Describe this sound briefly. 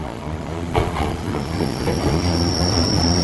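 Sanyo Electric Railway three-car local train pulling into the platform, its running rumble growing louder as it comes alongside.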